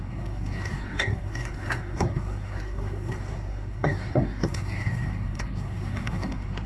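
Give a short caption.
A fork stirring pancake batter in a glass mixing bowl, the metal clinking and scraping against the glass in irregular taps.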